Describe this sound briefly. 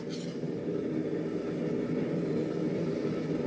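Cross-peen hammer striking a steel knife blank on an anvil to flatten it, in quick runs of blows with single strikes between. Under it runs a steady low roar from the lit forge.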